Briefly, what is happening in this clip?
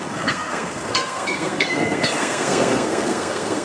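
The multi-toned gong of a lighted gong buoy, its clappers swung by the waves striking the gongs irregularly, each strike ringing on in several different pitches. Wind on the microphone and choppy water run underneath.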